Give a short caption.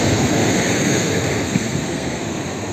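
Sea surf breaking on a sandy beach.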